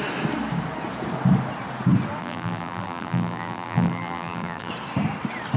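Muffled hoofbeats of a horse cantering on a soft arena surface: about six dull thuds at uneven intervals.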